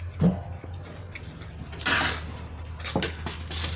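An insect chirping steadily in a fast, even pulse, about five chirps a second, over a steady low hum. Several short spoon scrapes and knocks on the metal tray and plates, the loudest about two seconds in.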